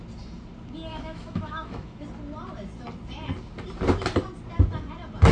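A dog tearing and biting a corrugated cardboard box: a few sharp rips and crunches about four seconds in, and the loudest crunch of cardboard about five and a half seconds in.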